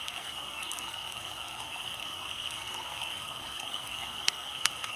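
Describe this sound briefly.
A steady, high-pitched chorus of frogs calling, over the trickle of water running along a ditch.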